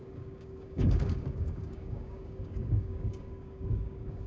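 New York City subway train running along the track: a steady low rumble with a constant hum. About a second in, a sudden loud rush of noise; then several heavy low thumps from the wheels and track.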